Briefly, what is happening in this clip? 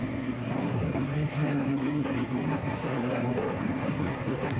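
Running sound inside a Tokyo Metro 05 series electric train car fitted with four-quadrant chopper control: a steady electrical hum from the traction equipment over the rumble of the wheels on the rails.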